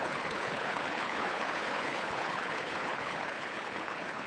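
An audience clapping in steady, dense applause.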